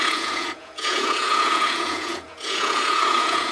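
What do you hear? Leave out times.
Gouge cutting a spinning cherry blank on a wood lathe.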